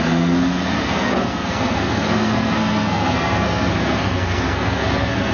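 Komatsu PC4000 hydraulic mining excavator and a haul truck running together with a loud, steady heavy diesel drone while the excavator loads rock into the truck's bed, with a brief rattle of falling rock about a second in.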